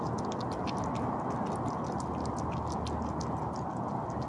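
Small dogs licking and chewing food out of a person's hand: faint, irregular wet clicks, several a second, over a steady low hiss.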